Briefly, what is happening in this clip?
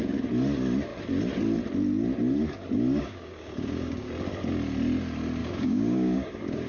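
A 300 cc two-stroke enduro dirt bike engine being ridden over rough trail, its revs rising and falling again and again as the throttle is blipped and rolled on and off.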